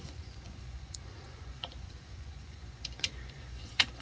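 A few short, sharp clicks and taps of a plastic phone-mount clamp being handled and tightened onto a golf cart's frame bar, the loudest near the end, over a low steady hum.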